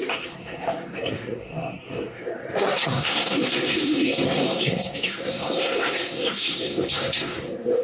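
Tap water running into a bowl as raw chicken pieces are rinsed and washed by hand. The flow starts suddenly about two and a half seconds in, after a few light clicks, and runs steadily until near the end.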